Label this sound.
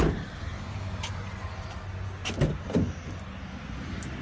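car door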